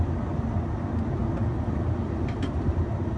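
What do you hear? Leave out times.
Steady rumble of engines and airflow inside a jet's cockpit on final approach.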